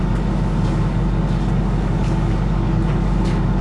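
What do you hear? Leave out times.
School bus engine running at a steady idle, heard from inside the passenger cabin as a constant low hum.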